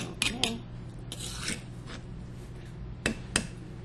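A spoon scraping and clicking in a bowl as guacamole is stirred and mashed: a handful of short, separate scrapes and knocks over a steady low hum.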